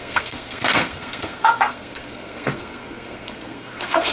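Rooster scuffling with a plush toy chicken on carpet: a brief rustling scuffle about a second in and a sharp knock later. It gives a couple of short clucks in the middle and a few more near the end.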